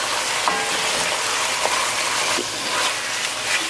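Short ribs, red wine and tomatoes sizzling steadily in a Dutch oven while a wooden spoon stirs through them; the wine is cooking down.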